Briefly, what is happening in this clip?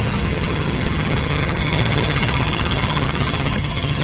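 Steady rumble of passing road traffic with motorcycle engines, and sharp taps of a knife striking a wooden chopping board as raw jackfruit is peeled and cut.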